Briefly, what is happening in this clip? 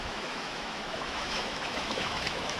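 Small mountain creek rushing steadily over rocks.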